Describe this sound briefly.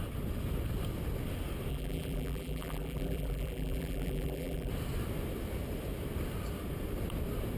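Steady low rumble of wind buffeting a GoPro camera's microphone on a moving road bicycle, mixed with tyre noise on asphalt.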